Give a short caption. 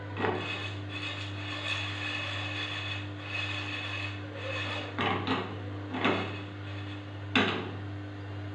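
A metal spatula scraping and stirring in a frying pan, with several sharp knocks against the pan, over a steady low hum.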